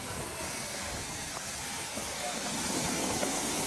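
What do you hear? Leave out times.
Sea surf breaking and foaming water washing over a concrete slipway.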